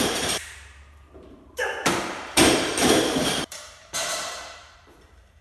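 Loaded barbell with bumper plates thudding and clanking: about four heavy impacts, each followed by a metallic rattle, as the bar comes down onto jerk blocks and is handled in lifts.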